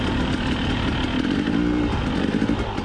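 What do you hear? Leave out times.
A fuel-injected two-stroke enduro dirt bike being ridden through sand.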